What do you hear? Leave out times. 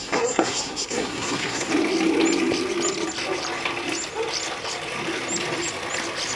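Outdoor ambience.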